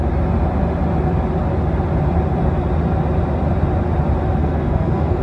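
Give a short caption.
Steady low drone of a vehicle heard from inside it.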